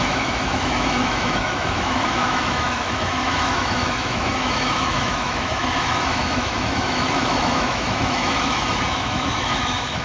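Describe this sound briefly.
Great Western Railway Class 802 bi-mode train passing at speed close by.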